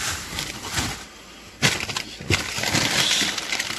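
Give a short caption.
Plastic bin bags and food packaging rustling and crinkling as they are pulled about and sorted in a dumpster.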